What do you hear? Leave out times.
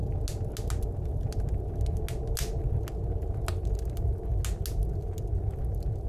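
Wood fire crackling in a wood stove, with frequent irregular sharp pops and a few louder ones, over a steady low rush of blizzard wind.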